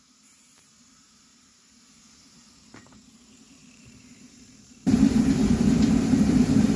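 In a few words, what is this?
drill press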